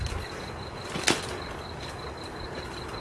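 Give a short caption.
Armoured sparring.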